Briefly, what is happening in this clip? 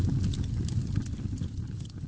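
A wood campfire crackling, with many sharp pops and snaps over a steady low rush of the burning fire.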